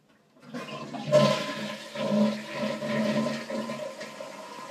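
A toilet flushing: rushing, gurgling water that starts about half a second in, is loudest just after a second, and cuts off abruptly near the end.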